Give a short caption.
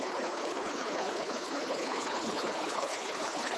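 Shallow stream running over rocks and stones: a steady rush of flowing water.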